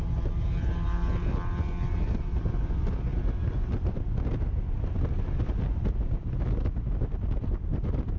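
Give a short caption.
Mazda MX-5 Miata's 2.0-litre four-cylinder engine at speed on track, its note climbing several times as it accelerates. Heavy wind rumble on the microphone in the open cockpit runs under it.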